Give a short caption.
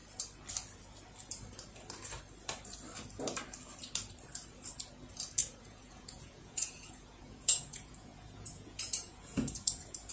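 A small child eating sweet potato rice from a ceramic bowl with chopsticks: soft close-up chewing and mouth sounds.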